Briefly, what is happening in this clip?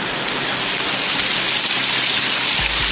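Steady heavy rain falling on open lagoon water, an even hiss.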